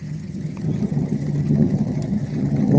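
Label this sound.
thunder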